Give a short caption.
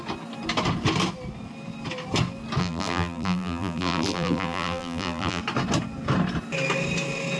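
JCB 3DX backhoe loader's diesel engine running under work, with a thin steady whine and a dense run of sharp clacks and rattles.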